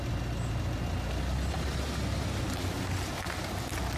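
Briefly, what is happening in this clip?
Car engines running.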